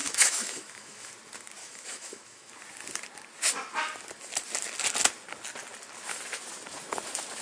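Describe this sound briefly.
Wrapping paper crinkling and tearing in short, irregular bursts as a small dog bites and pulls at a wrapped present.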